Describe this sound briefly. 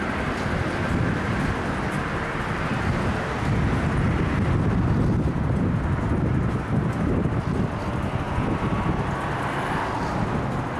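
Steady road traffic noise from passing vehicles.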